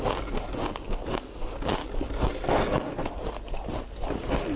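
Chewing and biting frozen sweet ice close to the mouth, a string of sharp, irregular crunches with crackling between them.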